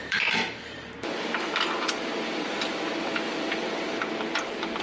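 A wire brush scrubs briefly against the steel frame rail. Then a steady hum runs on, with a few light metal clicks as a steering-box bolt is fitted through the frame.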